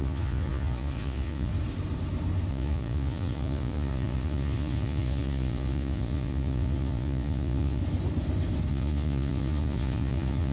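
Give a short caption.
GE C40-8W diesel-electric locomotive at the head of a freight train, its 16-cylinder diesel engine running with a steady low drone that grows louder as the train approaches.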